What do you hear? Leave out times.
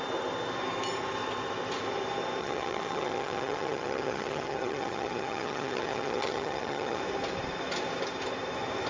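Electric winch running: its motor and gear reducer give a steady mechanical whir with a thin high whine over it.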